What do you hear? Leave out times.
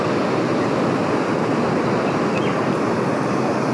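Sea surf washing in steadily, with wind.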